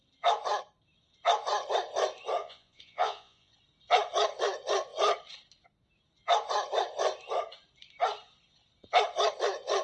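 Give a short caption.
Recorded dog barking played through a small speaker by a DFPlayer Mini MP3 module, the sound of the PIR motion alarm going off.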